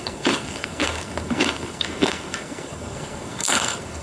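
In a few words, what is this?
chewing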